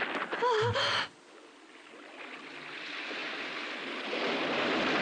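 A short wavering cry about a second in, then the hiss of surf breaking on a beach, swelling gradually louder.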